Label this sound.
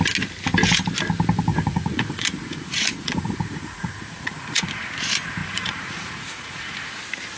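shotgun handling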